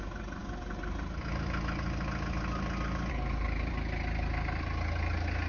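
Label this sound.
forklift engine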